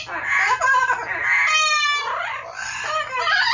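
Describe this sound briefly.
Amazon parrots calling loudly. After a short quiet they give a run of harsh screeches and warbling squawks.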